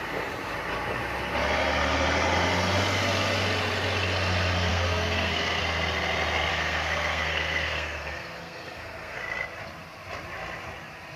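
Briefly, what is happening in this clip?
John Deere diesel tractor engines running steadily, among them a front-loader tractor working a pile of chopped maize.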